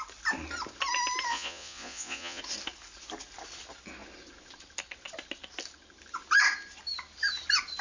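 Spanish Podenco Orito puppies whining and squealing in short, high calls that rise and fall, with a longer high-pitched whine near the end. Scattered clicks run through it.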